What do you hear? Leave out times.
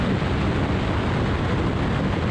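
Steady, loud rush of wind on an outside-mounted camera's microphone as a Porsche 944S runs at speed, mixed with the car's engine and tyre noise.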